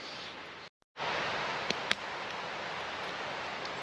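Steady rushing of a rocky river. It drops out completely for a moment about a second in, then comes back louder. Two faint clicks follow soon after.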